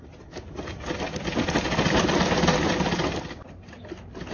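Domestic sewing machine stitching piping onto an apron: a rapid run of needle strokes starts about half a second in, pauses briefly near the end, then starts again.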